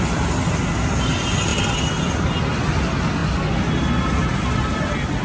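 Steady street traffic noise picked up on a phone's microphone: the even rumble and hiss of vehicles on a busy road.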